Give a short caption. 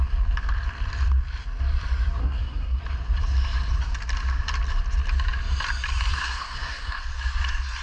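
Ice skates scraping and gliding on an outdoor rink, with a steady low wind rumble on the microphone. Several sharp clacks of stick on puck come through.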